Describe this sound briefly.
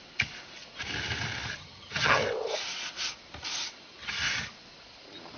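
Steel hand trowel scraping and tapping cement mortar while hollow concrete blocks are laid, in short irregular scrapes and knocks, with chickens clucking now and then.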